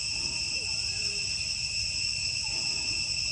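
Steady insect chorus: an unbroken, shrill drone held at a few high pitches, over a low rumble.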